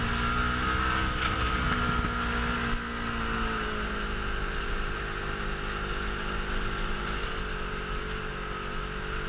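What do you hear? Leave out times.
Side-by-side UTV engine heard from inside the cab, driving on sand, its pitch rising and falling repeatedly as the throttle is eased off and opened again.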